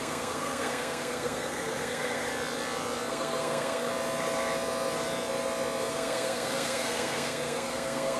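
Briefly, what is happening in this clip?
Electric hair clippers running with a steady buzz as they cut short hair close to the scalp and face, with a few brief brighter rasps along the way.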